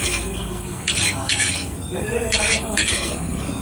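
A metal spatula scraping and clanking against a large steel wok as egg noodles are stir-fried, about six strokes at an uneven half-second-to-one-second rhythm, over a low sizzle.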